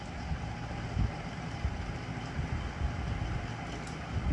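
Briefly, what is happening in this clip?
Scattered plastic clicks of a Pyraminx puzzle being turned by hand, over a steady low rumble.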